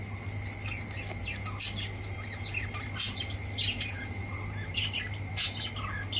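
Birds chirping in short, scattered calls over a steady high-pitched insect drone.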